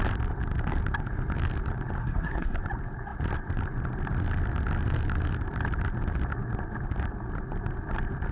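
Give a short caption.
Steady, loud rushing noise of a bicycle ride picked up by a bike-mounted camera: wind on the microphone and tyres on wet pavement, with scattered small knocks from bumps in the road.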